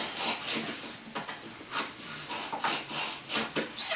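Two chef's knives chopping carrot and zucchini on wooden cutting boards: irregular short knocks of the blades striking the boards.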